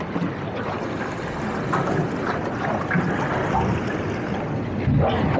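Wind and choppy sea water against a small fishing boat's hull, a steady rushing noise, with a few faint clicks in the middle and a low thump near the end.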